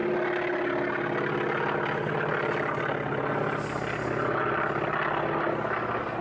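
North American T-28 trainer's nine-cylinder Wright R-1820 radial engine at full power as the plane climbs out after takeoff and passes overhead: a loud, steady propeller drone whose even tone turns into a rougher rumble from about halfway through.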